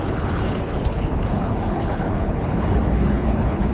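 Steady street ambience: road traffic noise with a continuous low rumble and no distinct events.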